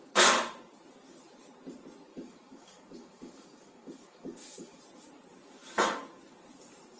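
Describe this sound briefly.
Marker writing on a whiteboard: a scatter of light taps and scratches from the pen strokes.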